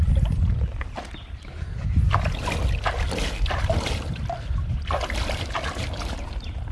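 Hands scooping and splashing water over large taro leaves to wash them, with irregular splashes and trickling water.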